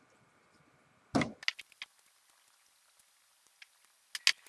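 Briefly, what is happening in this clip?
Scattered sharp taps and knocks on a tabletop from handling a glass of melted candy melts and setting candy-dipped strawberries down.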